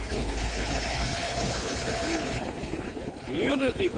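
City street traffic: a steady low rumble of car engines and tyres. About two and a half seconds in, the background changes and a man's voice starts close to the microphone near the end.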